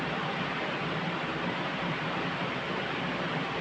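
Steady background room noise with no speech: an even hiss with a low hum underneath.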